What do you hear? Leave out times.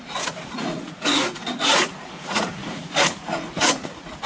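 Drawknife strokes peeling the bark off a silver birch log.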